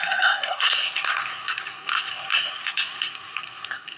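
A short high tone that slides slightly downward, followed by a scattering of irregular sharp clicks and taps, about a dozen over a few seconds.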